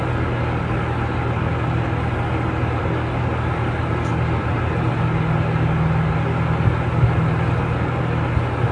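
Steady low hum under a soft hiss: room tone, with a couple of faint knocks about six and a half seconds in.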